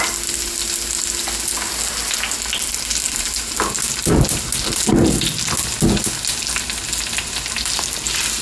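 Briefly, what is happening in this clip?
Chinese sausage and diced onion sizzling in oil in a cast-iron wok.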